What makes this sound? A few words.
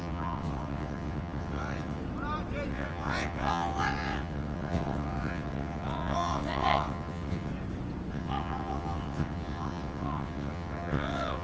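shouting people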